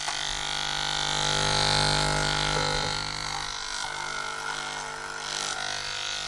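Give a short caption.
Electric hair clippers buzzing as they shave a head: a steady motor hum with crackling as the blades pass through the hair.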